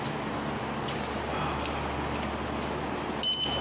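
A handheld RFID reader gives one short, high beep near the end, confirming a tag read: the tag has survived the sledgehammer blow. Before the beep, only quiet room tone with a low hum.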